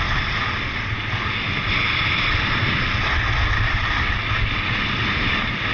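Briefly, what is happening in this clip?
Skis scraping over firm spring snow through a series of turns, each turn a swell of edge noise, with wind rushing over the microphone.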